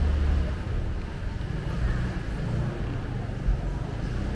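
Low, steady rumble with an indistinct murmur of a crowd standing in a hall, and a short thump a little before the end.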